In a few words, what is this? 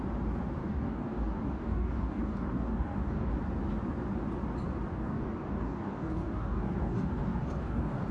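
airliner cabin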